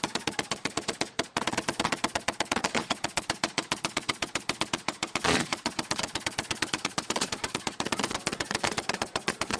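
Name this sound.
Gatling gun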